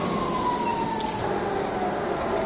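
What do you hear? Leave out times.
Flatbed cutting plotter's vacuum-table blower switched off and spinning down.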